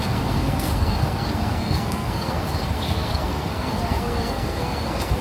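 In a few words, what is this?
insect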